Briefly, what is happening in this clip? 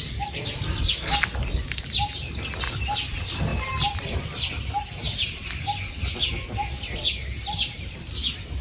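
Birds chirping and calling faintly, many short high chirps overlapping.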